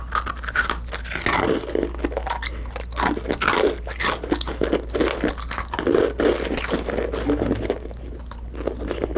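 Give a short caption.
Close-miked chewing of a macaron.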